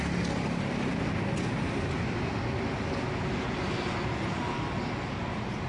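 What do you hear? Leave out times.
City street traffic noise.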